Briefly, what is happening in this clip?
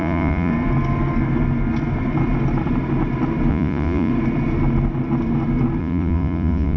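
Mazda Miata's four-cylinder engine heard from inside the cabin at track pace, its pitch rising and falling as the driver accelerates hard and lifts.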